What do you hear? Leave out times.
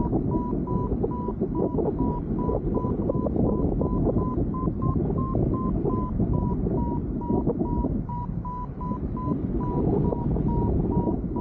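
Paragliding variometer beeping in quick, even pulses, its pitch wandering a little up and down; a climb tone that signals rising air. Heavy wind rush on the microphone runs beneath it.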